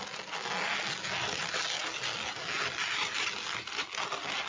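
Inflated latex modelling balloons rubbing and crackling under the hands as they are twisted and pressed together.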